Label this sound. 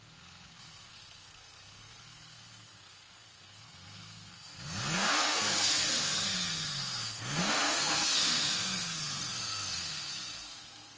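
car engine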